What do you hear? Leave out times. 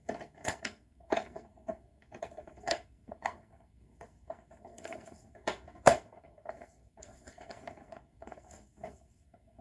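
Irregular clicks, knocks and rattles of hard plastic vacuum parts being handled and fitted: the height-adjuster wheel assembly of a Dirt Devil Dynamite Plus upright vacuum being worked back into place by hand.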